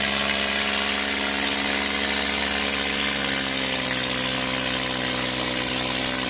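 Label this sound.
tractor engine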